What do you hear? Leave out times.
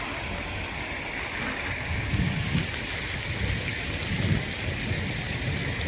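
Steady faint outdoor hiss with an uneven low rumble underneath.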